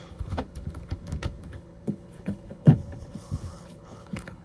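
Irregular light knocks, clicks and thumps from someone moving about in a small camper and handling the camera, with one louder thump about three seconds in. A faint steady hum runs underneath.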